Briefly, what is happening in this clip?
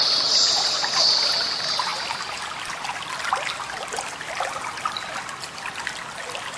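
Steady trickling water with garden ambience.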